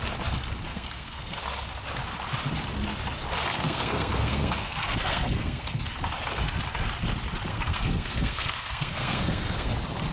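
A vehicle driving across dry ground towing a drag harrow made of wooden pallets and chain-link fence: a steady low rumble with the drag scraping through the dirt, and wind buffeting the microphone.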